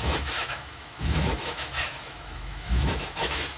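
Kitchen knife cutting cabbage on a cutting board: three separate bursts of cutting, each with a low knock of the blade on the board.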